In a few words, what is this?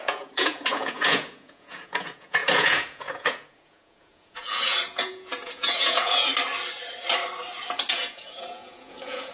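frying food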